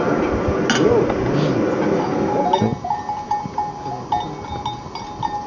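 Cattle bells clinking irregularly from about two and a half seconds in, a string of short, clear notes. Before that comes a busier outdoor din with a sharp knock about half a second in.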